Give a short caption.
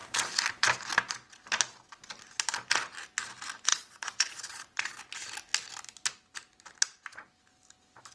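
Scissors cutting through printed photo paper.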